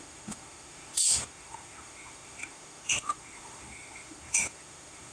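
Eating with the fingers: about four short, wet mouth sounds of lip-smacking and sucking the seafood-boil seasoning off the fingers, the loudest about a second in.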